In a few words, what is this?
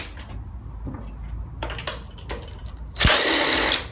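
power drill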